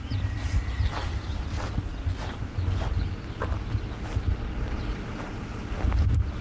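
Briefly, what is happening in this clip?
Footsteps of someone walking over grass and dirt, with wind gusting on the microphone in a deep rumble and several heavy thumps.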